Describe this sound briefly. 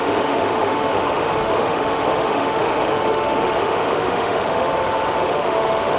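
Farm tractor's diesel engine running steadily, heard from inside the cab, with a steady high whine over the engine noise.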